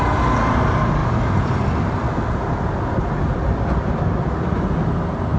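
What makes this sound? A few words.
straight razor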